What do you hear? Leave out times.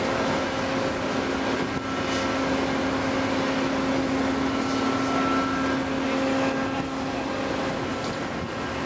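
Heavy machinery running with a steady hum at one pitch.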